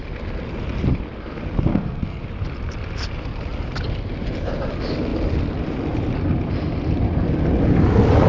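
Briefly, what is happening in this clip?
KTM Ultra Fire 27.5 mountain bike rattling and juddering over cobblestones.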